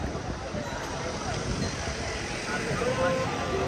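Busy street at night: a low, steady traffic rumble with people talking nearby, the voices growing clearer in the last second or so.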